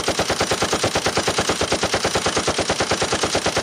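Machine gun firing one long, continuous automatic burst of rapid, evenly spaced shots.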